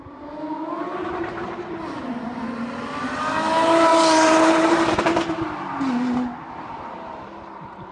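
Supercharged V6 of a Lotus Evora S, Komo-Tec tuned to 390 hp, accelerating past: the engine note rises, dips once, is loudest about four seconds in as the car goes by, then drops away.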